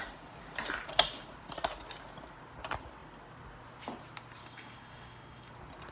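A scatter of light clicks and taps from handling things on the kitchen counter, the sharpest about a second in, fading to quiet room tone in the second half.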